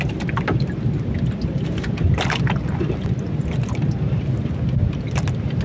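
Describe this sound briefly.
Low steady rumble of wind and water around a small fishing boat at sea, with scattered light clicks and taps as hook, bait and fishing line are handled on board.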